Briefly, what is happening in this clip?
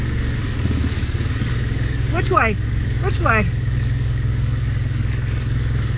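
Yamaha 700 ATV's single-cylinder engine running steadily at low trail speed as it drives through a shallow, rocky creek.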